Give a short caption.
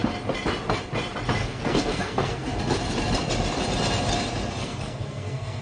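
Hakodate City Tram car 8007 running through a track junction.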